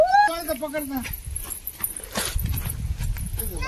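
A drawn-out vocal call that wavers up and down in pitch for about the first second, with a shorter gliding call near the end, over a low rumble in the second half.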